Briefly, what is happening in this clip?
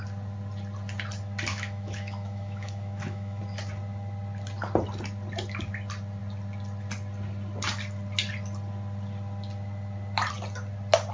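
Scattered drips, splashes and sharp clicks as Cuvier's dwarf caimans seize and handle chicken legs in shallow pool water.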